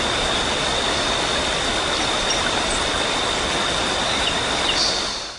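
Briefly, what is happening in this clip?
Rushing water and surf rising and falling in slow swells.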